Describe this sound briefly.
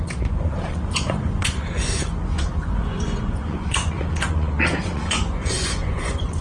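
Close-up mukbang eating sounds: chewing with frequent short wet clicks and lip smacks as rice and pork curry are eaten by hand. A low steady hum runs underneath.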